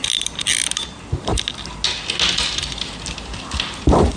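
Elgin Type A-8 navigation stopwatch being wound by hand: its winding ratchet gives a run of sharp clicks, a few a second, then falls to much fainter ticking after about a second.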